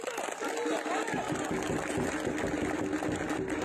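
An engine running with a steady drone and a fast, even ticking that settles in about a second in.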